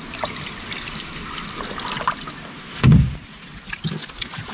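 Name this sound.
pouring water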